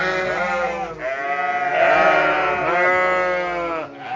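Sheep bleating: several long, wavering bleats that overlap one another, with brief pauses about a second in and again near the end.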